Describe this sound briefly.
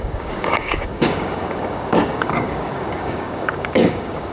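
Knife chopping vegetables on a cutting board.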